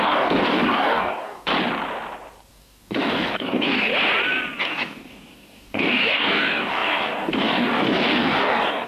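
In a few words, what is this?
gunshot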